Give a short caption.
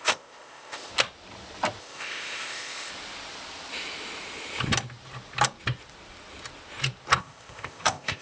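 Clicks and rattles of a 1969 Triumph Spitfire's gear lever and cabin controls being worked by hand while the gears, reverse lights and overdrive are checked.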